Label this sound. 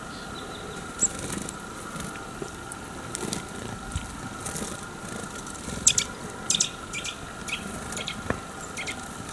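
small birds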